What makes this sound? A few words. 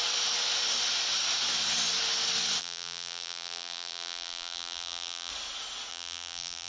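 welder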